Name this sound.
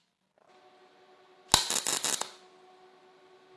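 MIG welder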